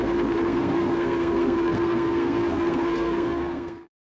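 Triple Mercury outboard motors running at high speed, over 70 mph: a steady engine note over a dense rush of wind and water. It fades out near the end.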